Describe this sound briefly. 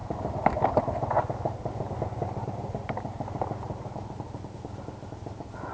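Dirt bike engine running at low, steady revs, crawling over a rutted trail, with frequent clicks, knocks and rattles as the bike jolts over the ground.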